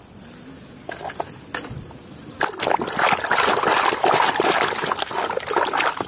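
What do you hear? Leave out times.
Muddy water sloshing and splashing in a plastic basin as a plastic toy truck is swished and scrubbed through it by hand.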